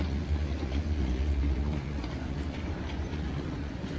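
Wet city-street ambience: a steady low rumble, strongest about a second in, under an even hiss with faint clicks and rattles.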